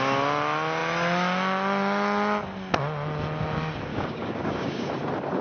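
Peugeot 106 rally car's engine accelerating hard, its pitch climbing for nearly three seconds. Then the pitch drops suddenly at a gear change, with one sharp crack, and the engine carries on at a lower note before fading into wind noise.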